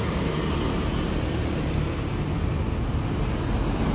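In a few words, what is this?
road traffic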